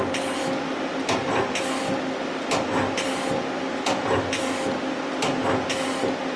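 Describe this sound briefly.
Daewoo Puma 240 CNC lathe's 12-position tool turret indexing station by station.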